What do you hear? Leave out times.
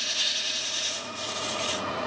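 Metal lathe boring out a bearing bronze bush.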